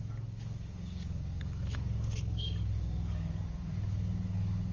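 Loud, steady low rumble that grows louder about two seconds in, with a few faint clicks over it.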